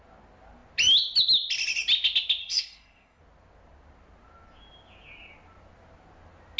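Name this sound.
thrush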